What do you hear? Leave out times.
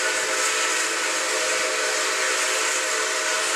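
Steam locomotive whistle blowing for a road grade crossing, several tones sounding together as a chord.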